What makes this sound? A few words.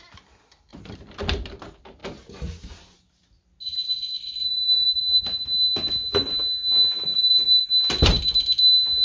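alarm keypad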